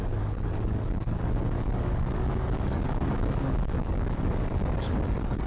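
Bajaj Pulsar 180's single-cylinder engine running steadily at road speed, with heavy wind rush on the helmet-mounted microphone.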